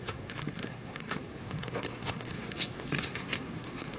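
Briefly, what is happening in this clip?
Small metal clicks and ticks as the nuts are twisted off a wire rope clamp's U-bolt by hand, the steel nuts, threads and saddle knocking lightly together.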